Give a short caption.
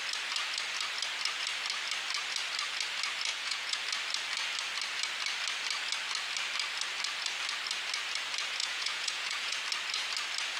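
Mechanical wind-up kitchen timer ticking as it runs down: a fast, even train of faint, light clicks from its clockwork escapement.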